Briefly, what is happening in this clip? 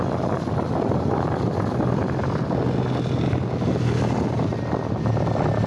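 Motorcycle engine running at a steady cruising speed, with road and wind noise.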